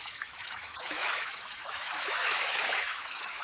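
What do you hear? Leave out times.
Water splashing and sloshing in a plastic tub as hands scrub toys with a brush, in uneven surges.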